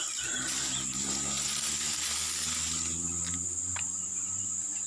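Steady high-pitched buzz of insects, crickets or similar, in wet field vegetation, over a low hum that fades out after about four seconds, with a couple of faint clicks.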